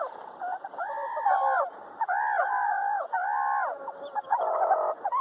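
A run of animal calls, each an arching note that rises and then falls, about half a second long, following one another with short gaps.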